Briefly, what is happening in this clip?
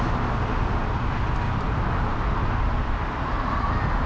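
Car driving in city traffic: a steady low rumble of engine and tyre noise with a haze of road noise over it.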